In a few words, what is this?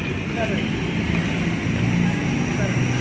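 stick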